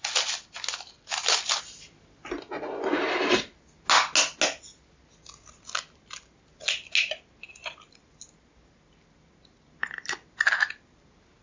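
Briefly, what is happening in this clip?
Baking paper crinkling as it is crumpled in the hands.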